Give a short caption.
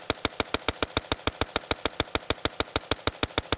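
Rapid gunfire from an H&K MR556A1 5.56 mm rifle.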